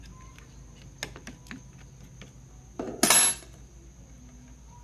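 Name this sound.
hand tools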